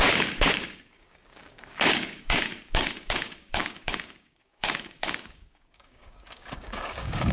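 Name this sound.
pistol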